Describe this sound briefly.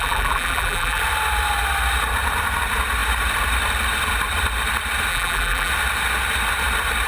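Onboard sound of a wingless sprint car's V8 engine at racing speed on a dirt oval, its pitch rising and falling through the turns, under heavy wind buffeting on the GoPro's microphone.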